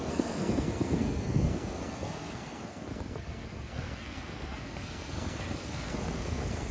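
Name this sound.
ocean waves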